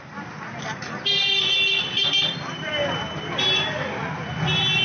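A horn sounding four short blasts over crowd voices: two close together about one and a half seconds in, then two more about a second apart. The audio drops out briefly near the start.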